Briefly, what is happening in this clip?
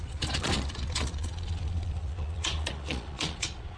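Wooden chicken coop being opened by hand: scattered clicks and knocks of a latch and wooden door or ramp.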